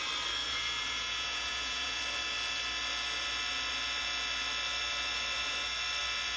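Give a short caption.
Wood lathe's electric motor whining as it spins up.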